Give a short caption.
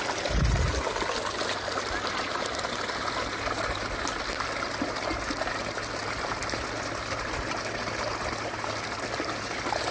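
Water trickling and running steadily.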